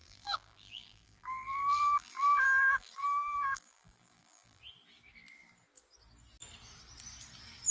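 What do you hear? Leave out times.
High chirping and whistling calls, scattered throughout.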